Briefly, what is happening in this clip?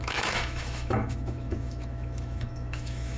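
Oracle cards being spread out in a fan across a velvet cloth.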